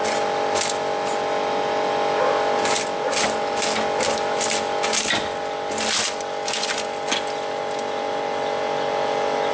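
Donaris Puma EA hydraulic band sawmill running with a steady machine whine, with irregular sharp clicks and cracks, most of them between about two and a half and seven and a half seconds in, as the log is handled on the bed.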